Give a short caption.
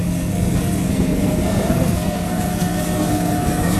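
Motorboat engine running steadily, a low drone whose pitch shifts a few times, over a haze of wind and water noise.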